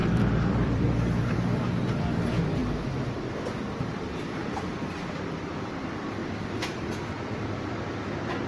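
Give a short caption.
MBTA Green Line light-rail car running into its last stop.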